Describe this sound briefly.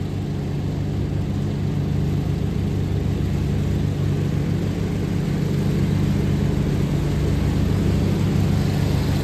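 Cub Cadet 982 garden tractor's Onan twin-cylinder engine running steadily while it pulls a Trac Vac leaf vacuum through leaves, its blower rushing.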